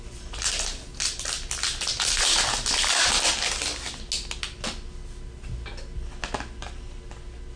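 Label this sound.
foil wrapper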